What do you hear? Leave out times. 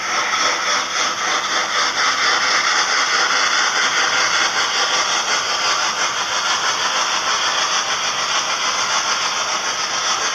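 Model steam locomotive and its cars running on a layout track: a steady hissing sound with a fast rhythm.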